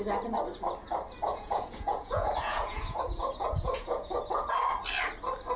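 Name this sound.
chicken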